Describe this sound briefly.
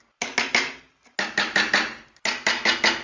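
Mortise chisel driven into a wooden board by rapid mallet blows, chopping out a mortise. The blows come in quick bursts of several strikes with short pauses between, each strike with a hollow woody ring.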